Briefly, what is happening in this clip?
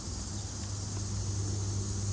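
Outdoor garden ambience.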